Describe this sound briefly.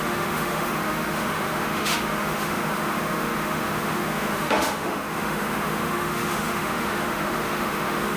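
Sawmill machinery running with a steady motor hum.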